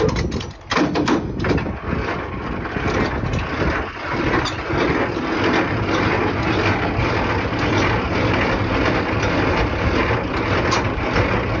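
Semi-trailer landing gear being hand-cranked up: a few metallic clicks in the first second or so as the crank handle is set, then a steady grinding rattle from the crank and gearbox as the legs retract.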